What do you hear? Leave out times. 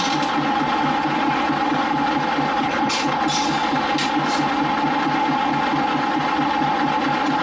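The engine of an Industrial Brownhoist 250-ton railroad wrecking crane running steadily inside its machinery house, with an even, rapid pulsing beat.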